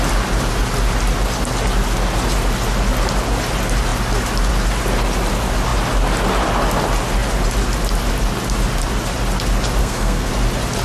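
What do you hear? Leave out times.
Steady rain falling, with low steady tones underneath it: the track's layered frequencies and binaural beat, including 55 Hz, 117 Hz and 221 Hz. The rain swells softly a couple of times.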